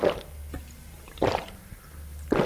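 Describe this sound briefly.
A person gulping down a drink from a glass close to the microphone.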